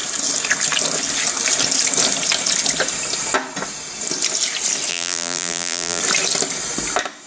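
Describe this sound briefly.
Kitchen tap running into a stainless steel sink while corroded brass cartridge cases are rinsed by hand under the stream.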